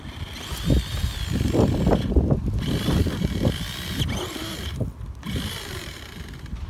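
Electric motor of an ECX off-road RC truck whining in three throttle bursts, rising and falling in pitch, with short gaps about two and a half and five seconds in. Its tyres churn and crunch through gravel ballast as it climbs over a railroad rail.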